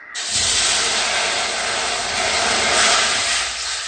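Water poured into a hot kadai on the stove, hissing and sizzling as it hits the hot metal and turns to steam. The hiss starts suddenly about half a second in and eases off near the end.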